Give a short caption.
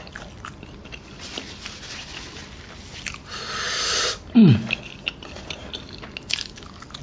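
Close-miked eating of dumplings in spicy Samyang sauce: wet chewing and small mouth clicks.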